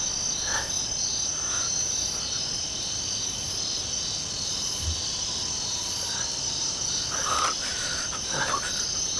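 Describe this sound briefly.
Steady high chirring of crickets, with a few faint short taps and creaks scattered through it.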